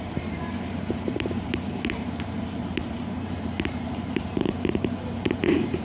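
Steady low hum with about a dozen sharp, irregular clicks and taps from about one and a half to five and a half seconds in.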